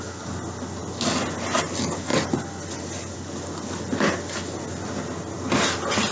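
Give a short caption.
A cardboard shipping box being opened by hand: scattered rustling, scraping and knocking of cardboard and packing, in two busy spells with a sharp knock between them.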